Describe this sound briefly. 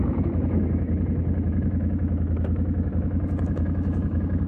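Snowmobile engine running while under way, its pitch stepping up and down several times as the throttle changes.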